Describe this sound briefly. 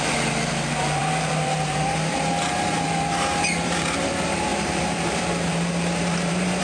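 John Deere 8530 tractor's six-cylinder diesel engine running steadily while it pulls a five-shank subsoiler through the soil.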